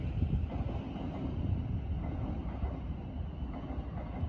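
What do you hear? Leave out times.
Thameslink Class 700 electric multiple unit pulling out of the station, its wheels running over the rails and its running gear giving a steady rumble.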